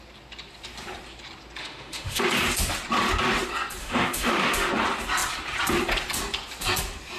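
Yellow Labrador biting and tugging at a plastic bucket: a run of sharp plastic crackles and knocks starting about two and a half seconds in, the bucket cracking under the dog's teeth.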